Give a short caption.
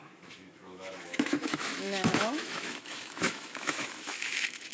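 Plastic plant pots scooped and dragged through potting soil mixed with vermiculite in a plastic tub.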